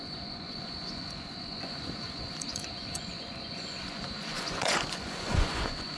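Insects calling in a steady high-pitched drone. About five seconds in, a short loud rustle and then a low thump break in.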